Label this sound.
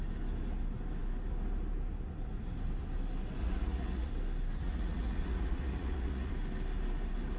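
truck engine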